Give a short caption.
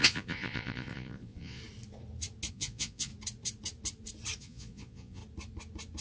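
A felt-tip marker's nib tapped and scratched over and over against the painting surface, in quick light ticks.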